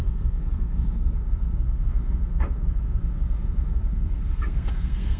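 A steady low rumble, with two faint short falling squeaks from nursing puppies about two and a half and four and a half seconds in, and a soft rustle near the end.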